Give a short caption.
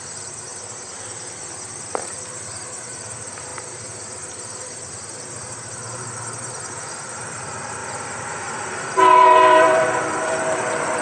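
Distant diesel locomotives of a freight train, EMD SD40-2s, rumbling low and steady as they approach, with insects chirring.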